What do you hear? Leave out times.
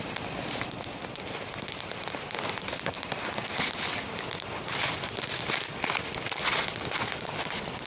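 Small campfire of dry fir twigs burning, crackling with dense, irregular pops.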